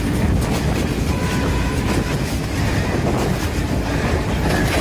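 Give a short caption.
Kelani Valley line parcel train running at speed, heard from outside an open carriage window: a steady rumble and rush of air with an irregular clatter of wheels over the rails.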